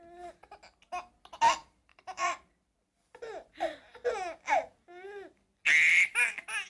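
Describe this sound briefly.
A baby laughing in repeated bursts of high-pitched chuckles, breaking into longer, louder breathy squeals of laughter now and then.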